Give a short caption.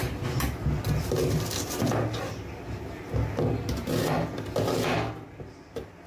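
Chef's knife chopping an onion on a wooden cutting board: a string of irregular knocks of the blade striking the wood.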